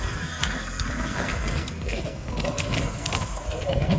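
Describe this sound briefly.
Wind rushing and buffeting over the microphone of a motorcycle riding at speed, with road noise underneath.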